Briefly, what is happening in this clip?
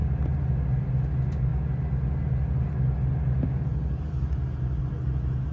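Train running with a steady low rumble.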